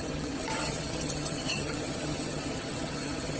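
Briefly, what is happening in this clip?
Hot fried chorizo and pepper filling, still in its olive oil, sliding from a frying pan into a glass bowl of beaten egg.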